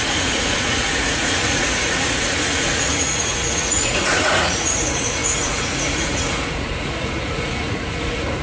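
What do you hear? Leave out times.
Steady mechanical whirring and hum of machinery in a printer assembly workshop, with thin high whines coming and going.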